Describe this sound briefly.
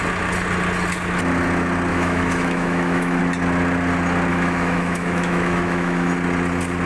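An engine running steadily at idle, with occasional light metallic clinks from a hand wrench on the track shoe bolts.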